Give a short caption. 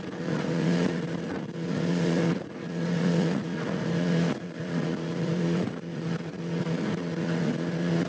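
Motorboat engine running steadily at cruising speed, with the rush of water and wind around the hull.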